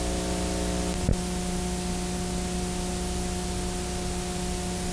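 Steady hiss and electrical hum from video-tape playback past the end of the recording, with a single sharp click about a second in, where some of the hum tones drop out.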